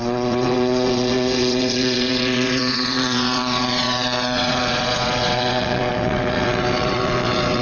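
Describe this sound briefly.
Small model-airplane engine on a Lazy Ace RC biplane, idling with short throttle blips while taxiing.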